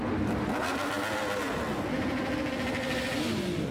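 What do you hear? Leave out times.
Car engines revving hard, their pitch climbing and falling again and again over street traffic noise.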